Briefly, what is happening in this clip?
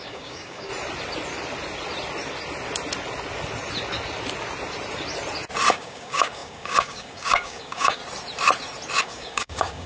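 Cleaver chopping on a wooden cutting board, slicing fresh roots and lemongrass.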